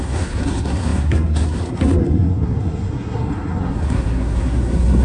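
Road traffic rumbling, swelling near the end as a vehicle passes close, with a brief knock about one and a half seconds in.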